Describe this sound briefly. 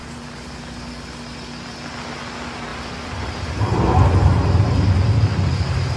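Artificial rain from an aviary misting system pattering steadily on an umbrella and stone paving.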